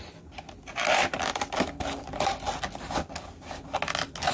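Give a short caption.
Clear plastic blister packaging of a carded action figure being handled and pried open, crinkling and crackling in quick, irregular clicks.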